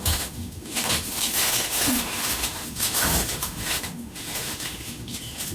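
Clothes rustling as they are handled, with a few light knocks and one louder rustle a little over two and a half seconds in.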